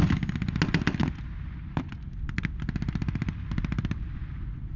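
Blank-firing machine-gun and small-arms fire: a rapid burst of loud shots in the first second and a half, a single shot about two seconds in, then scattered fainter shots, over a steady low rumble.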